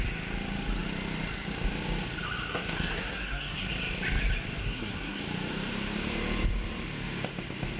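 Go-kart engine running at speed on a track, heard from the driver's helmet, its note shifting as the kart accelerates and lifts through corners, with a brief dip about two-thirds of the way through.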